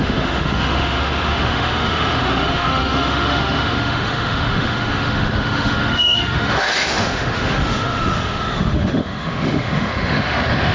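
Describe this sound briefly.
2M62 diesel locomotive moving slowly with its diesel engine running.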